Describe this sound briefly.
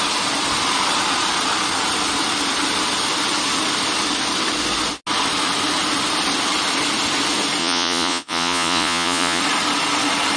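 Band sawmill running with its blade sawing lengthwise through a log: a loud, steady mix of machine noise and blade cutting wood.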